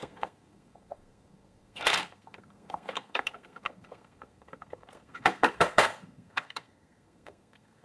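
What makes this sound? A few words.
toy car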